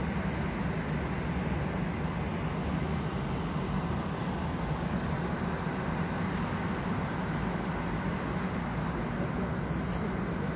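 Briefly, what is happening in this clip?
Steady drone of city traffic from the streets below, with a low, even hum.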